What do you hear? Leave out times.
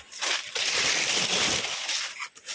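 Footsteps crunching and rustling through dry leaves and undergrowth.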